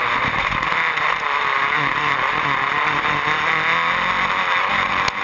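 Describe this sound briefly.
Onboard sound of a Formula BMW single-seater's 1.2-litre four-cylinder engine, at speed on a wet track, its pitch rising and falling with throttle and gear changes over a steady rush of wind and spray.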